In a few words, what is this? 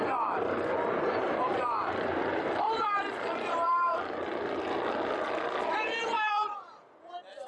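rocket explosion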